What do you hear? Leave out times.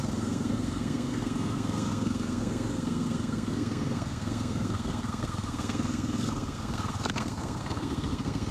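Kawasaki KLX-230R dirt bike's single-cylinder four-stroke engine running at steady, moderate revs while riding, heard close up from the bike itself, with a few light knocks and rattles of the bike over the trail.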